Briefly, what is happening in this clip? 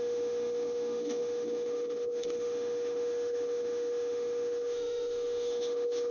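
Table saw running with a steady whine.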